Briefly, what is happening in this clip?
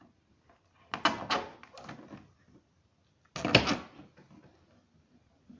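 A sheet of clear thermoplastic (Worbla's TranspaArt) being flexed and pressed down onto the screws of a wooden frame, crackling and scraping in three short bursts.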